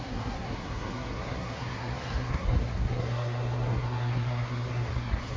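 Boat motor running steadily at low speed, a low hum that swells a little partway through, with wind on the microphone.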